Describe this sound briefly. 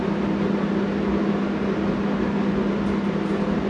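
Steady electric hum of a kitchen appliance fan running.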